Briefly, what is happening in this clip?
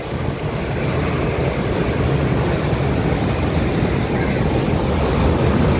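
Rough sea surf breaking and washing over shore boulders: a continuous rush of foaming water, with wind buffeting the microphone.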